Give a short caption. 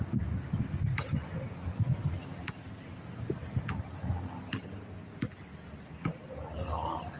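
Steady high-pitched drone of insects in the surrounding grass and trees.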